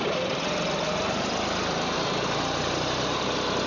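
Combine harvester's diesel engine running loud and steady as the machine drives along, heard from its open cab.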